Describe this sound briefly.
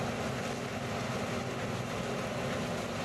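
John Deere combine harvesting swathed canola: its diesel engine and threshing machinery run steadily under load, a dense mechanical rumble with a thin steady whine.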